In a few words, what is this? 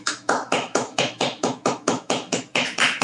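clapping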